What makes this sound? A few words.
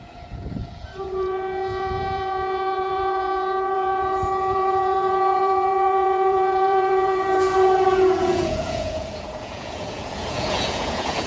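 passing train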